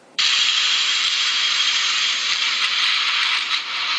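Loud, steady hiss of heavy rain from a news clip's street footage, played through a phone's small speaker. It starts abruptly about half a second in.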